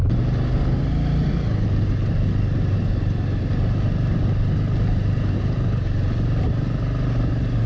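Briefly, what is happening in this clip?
Single motorcycle engine running steadily at low speed while the bike is ridden over a rough, rocky mountain track, recorded from on the bike.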